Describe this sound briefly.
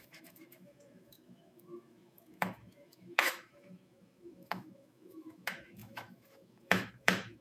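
Knife cutting potatoes into cubes on a cutting board: irregular sharp taps of the blade striking the board, several strong ones, with faint scraping between.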